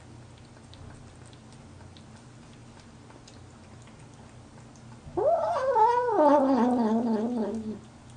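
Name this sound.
kitten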